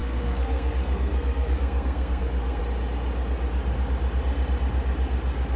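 Low mechanical rumble, like a nearby engine or machine running, pulsing steadily about nine times a second, with a faint steady high whine.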